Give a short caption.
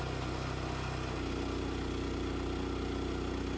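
Gas engine of a NorthStar 37-ton log splitter running steadily, its note shifting several times as the hydraulic ram works through logs.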